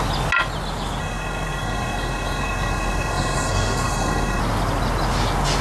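A single sharp, ringing glassy clink of obsidian about half a second in, as a freshly pressed prismatic obsidian blade is taken from the core in its holder.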